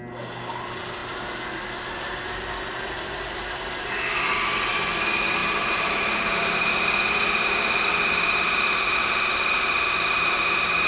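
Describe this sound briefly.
Benchtop lathe spindle starting up to 1000 rpm.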